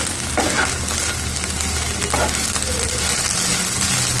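Okra and grated coconut frying in oil in a pan, a faint steady sizzle, with a few light clicks of the spatula against the pan as it is stirred.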